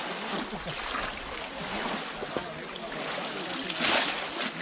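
Shallow muddy pond water splashing and sloshing as people wade through it and work bamboo fish traps, with a louder burst of splashing about four seconds in. Faint voices in the background.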